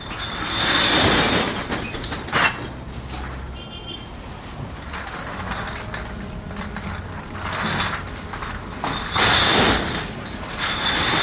five months later, same place -- bottles return worth $17.01, unfortunate business but good noisy, industrial recording
27 March 2012, 11:30